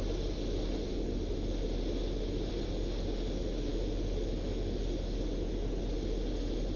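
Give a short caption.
DeVilbiss gravity-feed spray gun hissing as it sprays primer onto car body panels.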